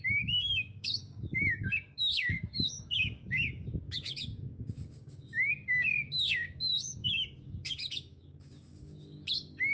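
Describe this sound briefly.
Oriental magpie-robin singing.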